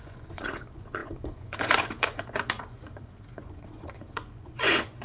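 Light, irregular clicking and tapping of typing on a computer keyboard, with two short hissy sounds about two and five seconds in.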